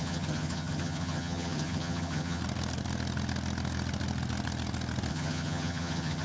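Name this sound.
aircraft engine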